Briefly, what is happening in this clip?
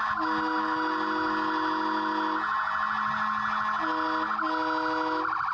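Emergency vehicle sirens. For most of the first two-thirds a fast warbling siren sounds, with a lower horn-like tone cutting in and out.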